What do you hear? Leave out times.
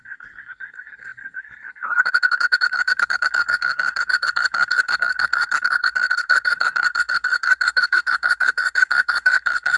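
A frog calling close by in long, loud trills of very rapid pulses at one steady pitch, stopping and starting again a few times. Fainter frogs keep trilling behind it during the gaps.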